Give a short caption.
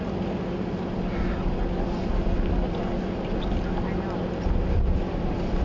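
Wind rumbling on the microphone over a steady low hum, with faint scattered voices from a gathered crowd.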